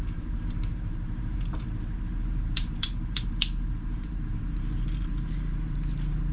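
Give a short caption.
A steady low hum.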